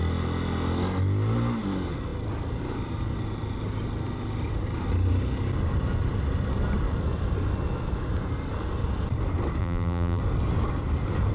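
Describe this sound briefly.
Motorcycle engine running under way.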